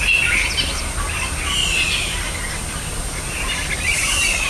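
A few faint, high bird calls, some falling slightly in pitch, scattered over a low, steady background rumble.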